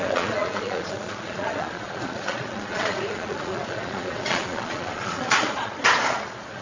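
Several people chatting in the background, with scattered clinks and knocks of bowls, pots and utensils being handled on the tables; the sharpest knocks come around five and a half seconds in.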